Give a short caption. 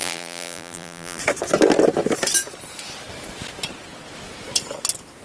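Camp cooking gear clinking and clattering as it is handled while coffee is being put on.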